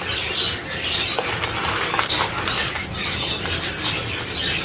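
Birds chirping over and over in the background, in short high calls.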